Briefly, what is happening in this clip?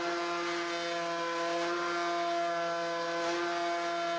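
Electric stick blender running steadily in raw soap batter, a constant high motor whine.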